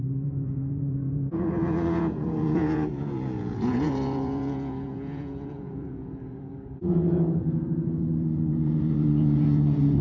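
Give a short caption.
Off-road race cars going by hard on the throttle.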